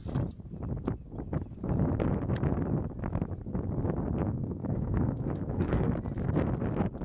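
Racehorses galloping on a dirt track: a rapid clatter of hoofbeats mixed with wind noise on the microphone, growing louder about one and a half seconds in as the horses come closer.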